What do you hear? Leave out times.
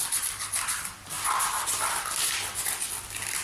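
Small scissors snipping through a folded sheet of paper, with paper rustling as the sheet is handled and turned between cuts.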